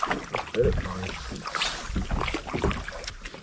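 Wind rumbling on the microphone aboard a bass boat, with scattered small knocks and a brief muffled voice about half a second in.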